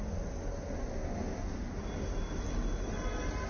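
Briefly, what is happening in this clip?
City bus engine running with a steady low rumble, heard from inside the cabin amid street traffic. Vehicle horns honk over it.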